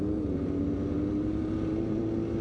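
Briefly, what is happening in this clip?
Sport motorcycle engine heard from the rider's seat while riding in city traffic.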